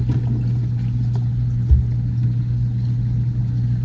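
Steady low hum of running aquarium pumps, with a single dull thump about two seconds in.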